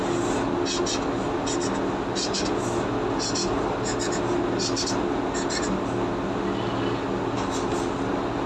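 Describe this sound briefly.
Felt-tip marker drawing short strokes on paper: a run of brief, faint scratches.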